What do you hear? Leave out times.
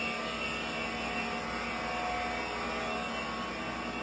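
Steady machine hum with several steady tones from a powered-up Clausing CV1640CNCF CNC turning center running without cutting.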